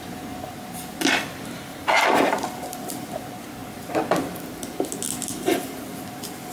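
Small plastic Nendoroid figure parts being handled and pressed together in the fingers: a few short light clicks and rustles, the loudest about one and a half seconds in.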